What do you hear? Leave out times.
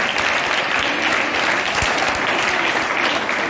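An audience of schoolchildren clapping together in a hall, a dense, steady round of applause that holds at an even level throughout.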